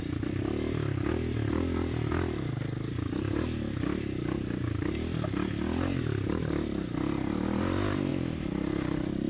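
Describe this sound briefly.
Motorcycle engine running as the bike is ridden along, a steady loud drone whose note shifts now and then.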